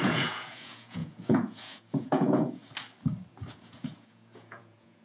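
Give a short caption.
Clothing rustling and bodies shifting against each other, with a run of soft knocks, as one man helps another up off a wooden floor.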